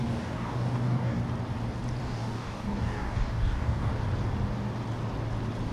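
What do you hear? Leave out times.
Large motor yacht's engines running with a steady low drone, over the rush of water and wind.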